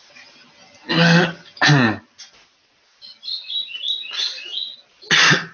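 A man's short non-word vocal sounds, two about a second in and two more near the end. Between them is a quick run of faint short high notes.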